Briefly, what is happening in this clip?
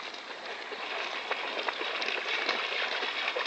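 English springer spaniels running and splashing through shallow floodwater, a continuous watery hiss broken by many small irregular splashes.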